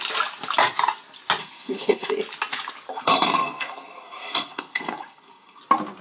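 Dishes, glassware and cutlery clinking and clattering during washing up by hand, a string of sharp knocks with the loudest about a second in and again about three seconds in.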